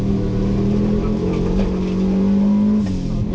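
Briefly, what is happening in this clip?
Subaru GC8 WRX's turbocharged flat-four engine, heard from inside the cabin, revving hard through the gears. The pitch climbs and drops again and again with the shifts and lifts, with a few sharp clicks along the way.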